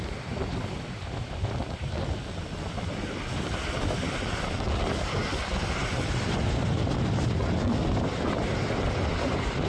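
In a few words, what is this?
wind and waves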